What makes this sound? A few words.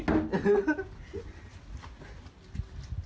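plastic container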